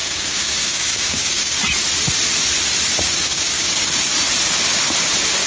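Waterfall and stream water rushing as a steady hiss, slowly growing louder, with a few faint knocks.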